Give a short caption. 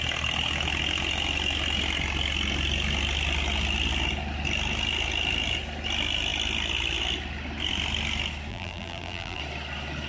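A Tafe 42 and an Ursus C-360, two old diesel farm tractors, running hard as they pull against each other in a tug of war; a steady low engine drone.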